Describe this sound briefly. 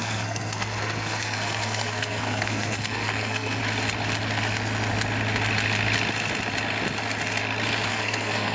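An engine running steadily at idle, with a constant low hum.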